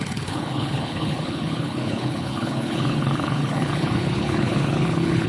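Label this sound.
motorcycle engine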